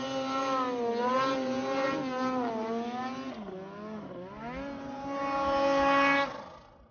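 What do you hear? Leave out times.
Snowmobile engine revving hard through deep powder, its pitch rising and falling with the throttle.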